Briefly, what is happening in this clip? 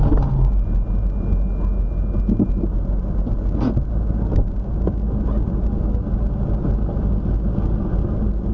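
A dull thump as another car hits the front of the dashcam car at low speed, heard from inside the cabin.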